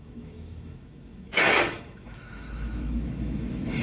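One loud, sharp crash about one and a half seconds in, ringing briefly as it dies away, followed by faint low rustling noise.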